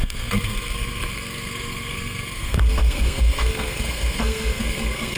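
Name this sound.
wind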